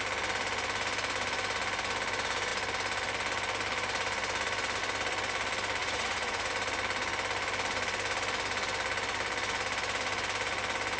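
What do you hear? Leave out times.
Cine film projector running: a steady, rapid mechanical clatter from the film advance and shutter over a constant motor hum, unchanging throughout.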